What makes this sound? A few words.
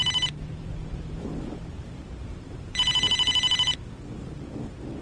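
telephone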